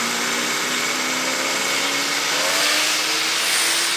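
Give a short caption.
Street traffic passing close by: cars driving through one after another, their engines rising and falling in pitch as they pass and pull away, over a steady hiss of tyres on asphalt.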